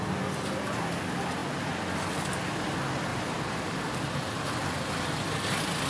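Steady street traffic noise, growing louder towards the end as a vehicle comes closer.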